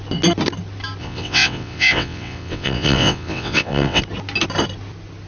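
Kitchen utensils and a metal mesh strainer clinking and knocking against white ceramic utensil holders as they are set in place on a countertop: a run of light clicks that stops about five seconds in.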